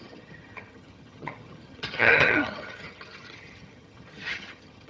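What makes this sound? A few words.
woman's gasp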